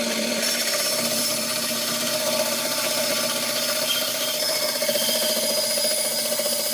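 Band saw running steadily with a hum, its blade cutting lengthwise into the end of a wooden hammer handle.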